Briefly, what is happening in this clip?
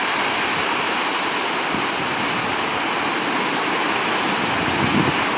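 Steady rushing of a rocky mountain stream and waterfall in a gorge.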